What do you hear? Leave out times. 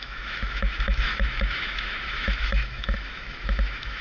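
Rushing hiss of deep powder snow spraying under a rider coming down through trees. Irregular low thumps come from the mounted action camera being jolted, and the hiss swells in stretches as the snow sprays harder.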